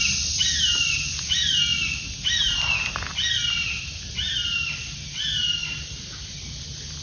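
Red-shouldered hawk calling in the background: a series of seven falling two-note 'kee-ah' screams, about one a second, ending about five and a half seconds in.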